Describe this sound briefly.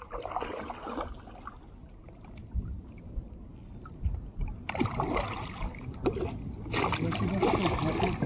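Water splashing and sloshing around a fishing kayak.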